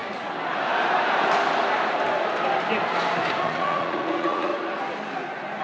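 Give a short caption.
Spectators in an ice hockey arena, many voices talking and calling out at once in a large, echoing hall.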